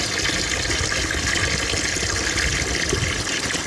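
Water running steadily into a plastic cattle stock tank from its fill line and float valve, the tank refilling after being knocked over and drained.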